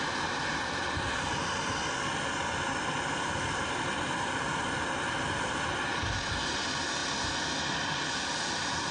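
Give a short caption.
Handheld gas torch burning with a loud, steady rushing hiss while its flame heats an aluminum tube joint for brazing.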